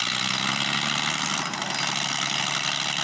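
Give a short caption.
Fowler Challenger 22 crawler tractor's engine running steadily while it tows a disc harrow over stubble.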